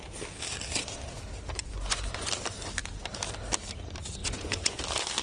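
Dry leaves and twigs crackling and crunching irregularly on dirt ground as someone moves across it with a bicycle, over a low steady rumble of wind on the microphone.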